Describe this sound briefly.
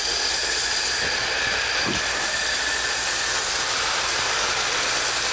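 Tyco HO-scale steam locomotive running with a full string of cars around the track: a faint, steady whir of the electric motor and the wheels rolling on the rails.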